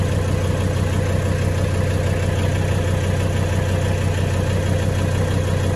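Mercedes OM617 five-cylinder turbo diesel idling steadily, heard from underneath the car.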